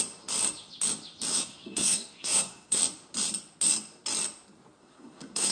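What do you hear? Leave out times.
Ratchet wrench being worked on the wheel hub.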